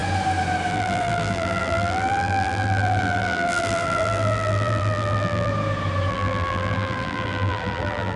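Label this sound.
fire engine siren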